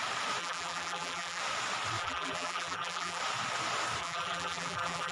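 Steady hiss of rain falling, with a faint steady high tone running underneath.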